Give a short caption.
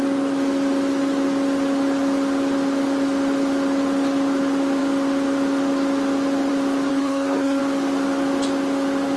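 Steady hum of a running woodshop machine, one strong low tone with a fainter one an octave above, unchanging throughout.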